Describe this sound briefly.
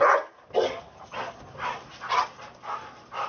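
A golden retriever and a black Labrador playing rough, with short barks and yips in quick bursts.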